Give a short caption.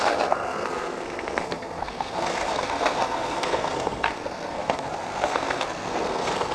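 Skateboard wheels rolling on concrete, with many sharp clacks from the board hitting the ground and ledges during tricks.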